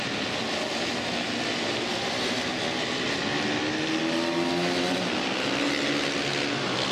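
Several supermoto motorcycle engines revving at once, their overlapping pitches rising and falling as the bikes brake and accelerate through a corner.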